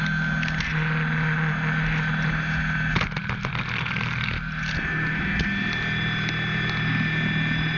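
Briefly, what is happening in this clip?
John Deere tractor with a front-mounted Lane Shark brush cutter running steadily while pushing through brush: a constant low engine note and a high whine, with branches scraping and snapping against it throughout.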